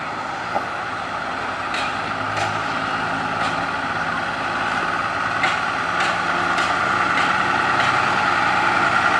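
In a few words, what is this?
truck engine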